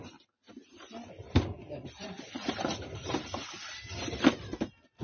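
Unpacking noise: a boxed inkjet printer being handled and its foam packing pieces pulled off, with rubbing, rustling and clicks. Two sharp knocks stand out, one about a second in and a louder-topped one past the middle.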